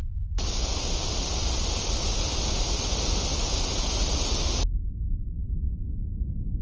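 Static: a burst of white-noise hiss that starts suddenly about half a second in and cuts off abruptly after about four seconds, over a steady low rumble.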